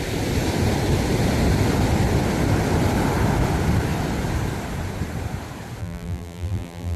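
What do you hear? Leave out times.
Ocean surf breaking on a sandy beach.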